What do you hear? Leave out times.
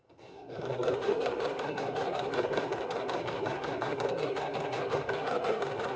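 Singer Tradition electric sewing machine stitching through layered cotton fabric, sewing the mask's filter-pouch opening shut. After a few light clicks of fabric handling.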